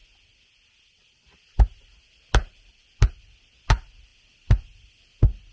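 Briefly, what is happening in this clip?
Steady chopping with a blade.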